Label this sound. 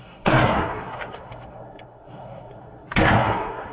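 rifle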